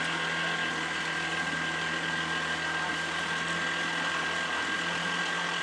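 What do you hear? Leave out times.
Small wooden fishing boat's engine running steadily under way: a constant drone with a high whine over it, and water and wind rushing past the hull.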